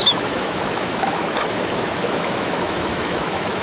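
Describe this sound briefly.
Rushing river water tumbling over a small waterfall, a steady wash of sound.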